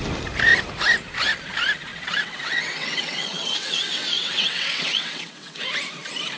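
Brushless electric motors of RC monster trucks whining. The pitch rises and falls with the throttle: several quick blips in the first two seconds, then a wavering whine that dips a little past the middle.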